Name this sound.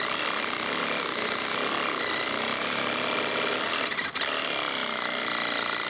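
reciprocating saw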